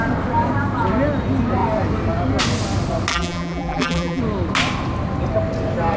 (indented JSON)
{
  "title": "Calçadão de Londrina: Loja e vendedores informais - Loja e vendedores informais / Store and informal vendors",
  "date": "2017-05-29 14:12:00",
  "description": "Panorama sonoro: vendedor de cintos, meias e carteiras utilizando um dos cintos para produzir estralos como forma de chamar atenção. Ele se localizava, junto com outros vendedores informais, em frente à uma grande loja de departamentos em uma esquina nas proximidades da Praça Marechal Floriano Peixoto. Essa loja, com alto-falantes instalados em sua marquise, estendia ao Calçadão a emissão de todas as músicas e chamados emitidos no interior do estabelecimento.\nSound panorama:\nSeller of belts, socks and wallets using one of the belts to produce estrals as a way to draw attention. He was located, along with other casual vendors, in front of a large department store on a nearby corner of Marechal Floriano Peixoto Square. This store, with speakers installed in its marquee, extended to the Boardwalk the emission of all the songs and calls emitted inside the establishment.",
  "latitude": "-23.31",
  "longitude": "-51.16",
  "altitude": "615",
  "timezone": "America/Sao_Paulo"
}